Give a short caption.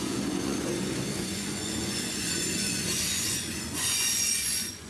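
Norfolk Southern freight cars, open-top coal hoppers, rolling past with a steady rumble of steel wheels on rail.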